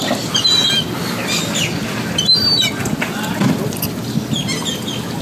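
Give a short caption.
Seabirds calling in short, high squawks, over and over at uneven intervals.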